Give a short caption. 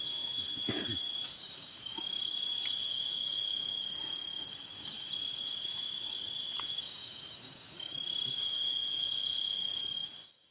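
Night insect chorus in tropical forest.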